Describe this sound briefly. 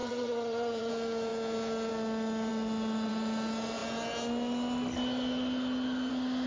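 Table-mounted router spinning a rail-and-stile bit, running with a steady high whine.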